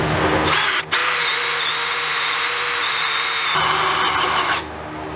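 Cordless drill driving a hole saw through a wooden board: the drill starts about half a second in and runs at a steady whine with one brief break, then stops about four and a half seconds in.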